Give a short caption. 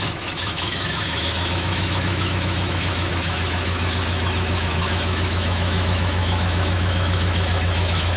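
A 1930 Ford Model A four-cylinder flathead engine, mounted on a bare chassis, idling just after a cold start.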